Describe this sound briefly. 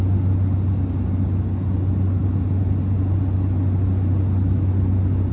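Steady in-cabin drone of a Cessna 208B Grand Caravan's Pratt & Whitney PT6A turboprop and propeller in flight on approach, heard from inside the cabin. A strong low propeller hum sits under a broad rush of engine and air noise.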